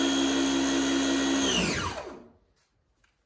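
Small electric pressure washer running under load, its motor and pump whining steadily over the hiss of the spray. About one and a half seconds in it cuts out as the gun trigger is let go, the whine falling in pitch as the motor spins down to a stop, followed by a few faint clicks.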